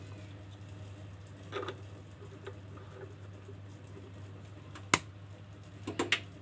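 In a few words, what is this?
gas stove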